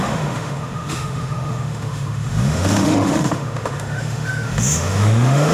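Jeep Cherokee's engine revving in surges, its pitch climbing and dropping several times, as the Jeep works through deep, slick mud.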